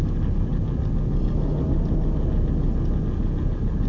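Steady low rumbling drone, the ambient hum of a spaceship interior, even throughout with no distinct events.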